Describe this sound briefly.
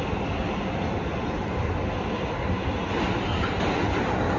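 2023 Kawasaki R211A subway train running at speed: a steady rumble of wheels on rail, with a few faint clicks.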